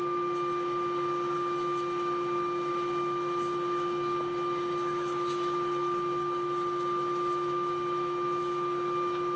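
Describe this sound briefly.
Airbus A321 cabin noise during taxi: the engines at idle and the air conditioning give a steady hum with a few fixed whining tones, unchanging in level.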